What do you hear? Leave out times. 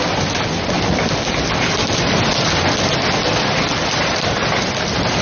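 Steady rain falling.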